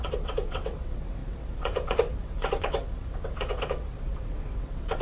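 Keys of an HP 9100B calculator's keyboard being pressed in quick runs, clicking in about five short bursts over a low steady hum.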